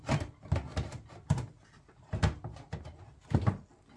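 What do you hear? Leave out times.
Hands working inside a steel PC tower case to free its ATX power supply and wiring.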